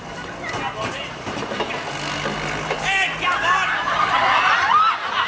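Laughter from a studio audience builds from about halfway through and grows louder toward the end, over the steady low hum of a double-decker bus's diesel engine idling at the stop.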